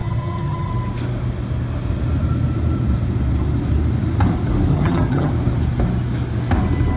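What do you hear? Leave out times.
New Orleans RTA streetcar approaching and rolling slowly past over a steady low rumble.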